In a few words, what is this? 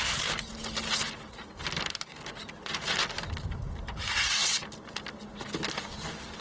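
paper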